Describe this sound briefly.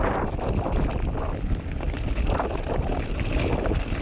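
Mountain bike ridden over a rocky dirt trail: steady wind buffeting on the microphone, with tyres on loose gravel and the bike rattling in many small clicks over the bumps.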